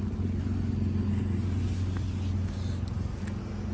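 A steady, low engine hum, like a vehicle running close by, with the faint fizz of a lit firecracker fuse burning down.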